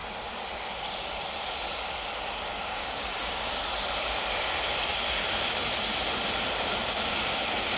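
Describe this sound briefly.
Steam locomotive 35018 British India Line, a rebuilt Merchant Navy class 4-6-2, hauling a passenger train at speed, growing louder as it approaches.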